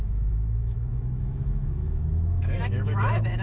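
Honda Civic Type R's turbocharged four-cylinder engine and road noise heard from inside the cabin as a steady low drone while the car drives along in a low gear.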